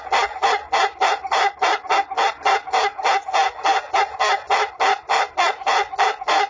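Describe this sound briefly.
Ayam Ketawa 'laughing rooster' crowing its long staccato crow: a rapid, steady string of short notes that sounds like laughter and runs on without a pause for breath.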